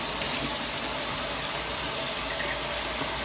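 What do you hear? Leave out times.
Teeth being brushed over a kitchen sink with small scrubbing strokes.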